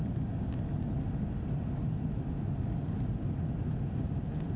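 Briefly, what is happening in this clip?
Cabin noise of an Airbus A350-1000 rolling out on a wet runway just after landing, its spoilers raised: a loud, steady, deep rumble.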